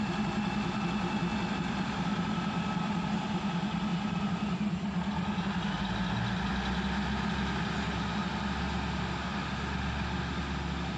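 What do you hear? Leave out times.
Diesel engines of a State Railway of Thailand THN diesel railcar train running steadily as the train pulls away, the drone slowly fading as it recedes.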